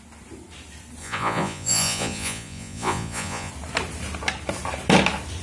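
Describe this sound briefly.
Hands handling a clear plastic blister tray and SSD packaging.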